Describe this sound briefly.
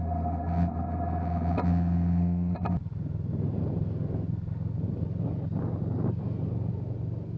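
Motorcycle engine running steadily at cruising speed.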